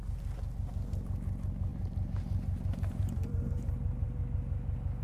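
Subaru Impreza WRX STI's flat-four boxer engine idling steadily with an even, pulsing low rumble. A thin steady whine joins in about three seconds in.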